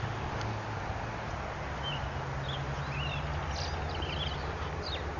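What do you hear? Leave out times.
Chiguanco thrush singing short, high chirping notes at irregular intervals, over a steady low background rumble.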